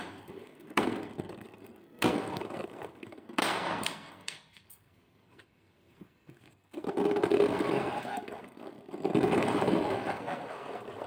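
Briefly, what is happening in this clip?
Hands rubbing and squeezing rubber balloons.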